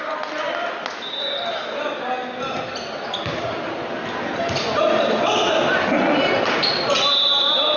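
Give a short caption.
Volleyball game echoing in a gymnasium: players and spectators shouting and cheering, with sharp knocks of the ball being struck.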